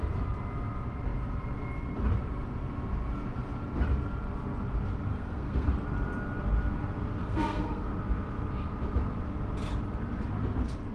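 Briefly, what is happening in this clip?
Diesel railcar running along the line, heard from inside near the cab: a steady engine and rolling noise.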